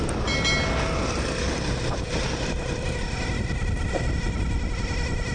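Motorcycle ridden at speed with a steady, rapidly pulsing squeal from the front wheel over the engine and road noise, stronger in the second half. The squeal comes from the speedometer cable drive, a sign of a jammed, carbon-fouled or rusted speedometer cable.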